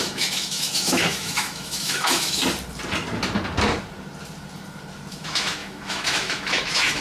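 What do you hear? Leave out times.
Kitchen handling noises at the refrigerator: a door opening and shutting, and packages being rummaged and taken out. These come as a string of knocks, clicks and rustles.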